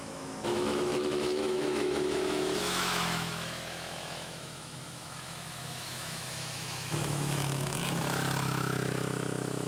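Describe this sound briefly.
Sport motorcycles passing one after another through a tight corner. Each engine rises and falls in pitch as the rider eases off into the bend and accelerates out of it.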